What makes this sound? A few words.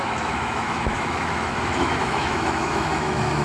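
truck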